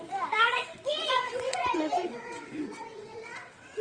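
Young children's voices chattering and calling out, high-pitched and overlapping, louder in the first half and fading toward the end.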